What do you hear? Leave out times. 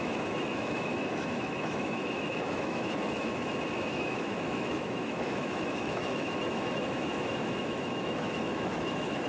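Diesel locomotive engines working hard under power, heard close by from the train. A loud steady running noise carries a high whine that holds steady.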